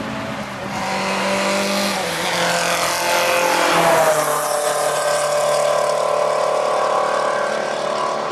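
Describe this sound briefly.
VW Golf Mk1 engine running hard on a wet track, with the hiss of tyres through standing water.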